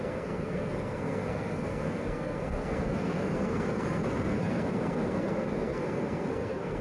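Steady rumbling of a passenger train rolling along the track, heard from on board, growing a little louder midway.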